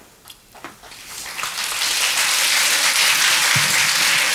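Large audience applauding, the clapping building up about a second in and then holding steady.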